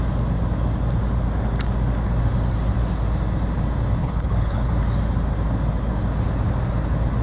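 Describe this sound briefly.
Articulated lorry's diesel engine running steadily with a low rumble as the lorry manoeuvres slowly.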